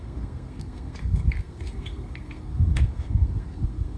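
Soft handling sounds of a plastic paint bottle and plastic paint palette on a tabletop as acrylic paint is poured out: scattered small clicks and two short spells of low thumping, about one and a half seconds in and again about three seconds in.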